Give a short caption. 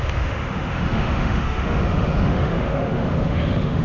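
Steady road and wind noise inside the cab of a moving truck.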